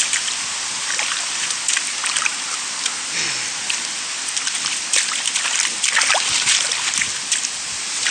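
German Shepherd puppy digging in wet mud with its front paws: quick, irregular wet scrapes and splats of thrown mud, coming thicker in the second half.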